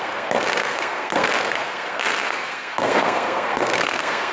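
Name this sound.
fireworks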